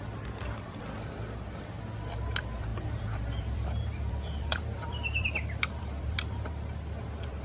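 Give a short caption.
Forest ambience: a steady high-pitched insect drone over a low rumble, with scattered faint clicks.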